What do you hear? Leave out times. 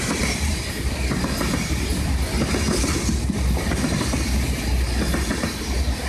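Freight train's tank cars rolling past close by: a steady loud rumble with the wheels clickety-clacking over the rail joints.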